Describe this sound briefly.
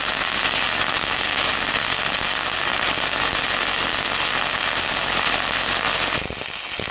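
Flux-cored arc welding with Lincoln NR232 .068 self-shielded wire from an LN25 wire feeder.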